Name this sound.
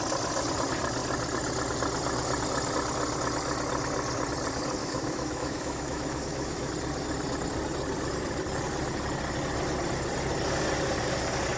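truck engine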